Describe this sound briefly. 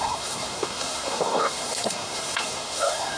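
Chickens clucking on and off while feeding, with a few sharp taps of beaks pecking at the food.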